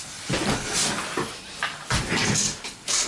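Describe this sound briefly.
Desk chair being pulled round and sat in: a string of soft knocks and rustles.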